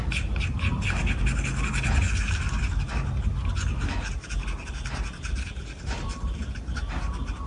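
Felt-tip marker scribbling on paper in many quick, short strokes while colouring in, faint, over a low steady hum.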